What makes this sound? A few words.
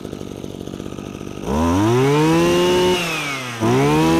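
brush cutter engine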